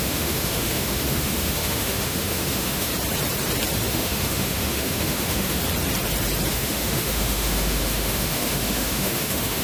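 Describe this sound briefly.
Heavy rain falling steadily onto a wet wooden deck and the trees around it, a dense, even hiss.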